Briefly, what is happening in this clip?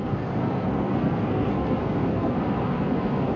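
Steady low rumble of a car's road and engine noise heard from inside the cabin while driving.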